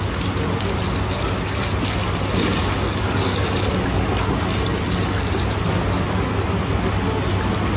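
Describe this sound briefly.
Water from a hose pipe pouring steadily into a large cooking tub of browned beef and onions.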